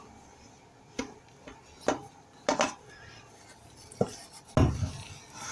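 Wooden spatula knocking and scraping against a stainless steel bowl as a mashed potato mixture is stirred: a handful of short, sharp knocks, with a heavier, deeper knock about five seconds in.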